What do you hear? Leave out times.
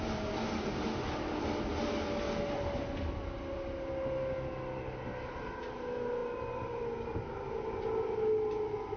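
Seibu 2000 series electric train's traction motors whining over the rumble of the running gear. The motor tone holds a fairly even pitch.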